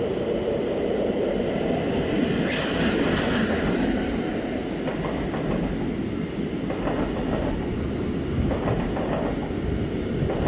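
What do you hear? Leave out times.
A train running over the station tracks and switches.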